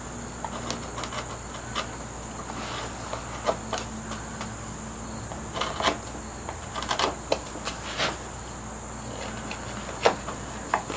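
Carving tool pushed by hand through Alaskan yellow cedar: scattered short clicks and scrapes as small chips are pared out and pop free. A steady high-pitched cricket trill runs underneath.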